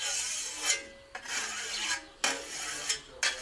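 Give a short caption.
Scythe blade being honed with a whetstone.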